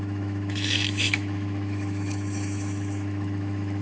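A flat hand file rasping against a brass workpiece turning in a capstan lathe's collet, rounding off its corners. There is a loud stroke about a second in and a lighter, higher one around two to three seconds, over the steady hum of the running lathe.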